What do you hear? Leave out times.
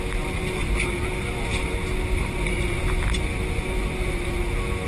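Cabin noise of an Airbus A319 taxiing after landing: a steady low rumble with a faint steady hum and a few light clicks.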